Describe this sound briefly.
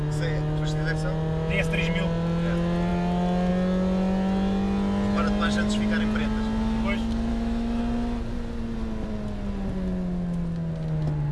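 Citroën Saxo Cup race car's 1.6 16-valve four-cylinder engine, heard from inside the cabin while it is driven hard on a circuit.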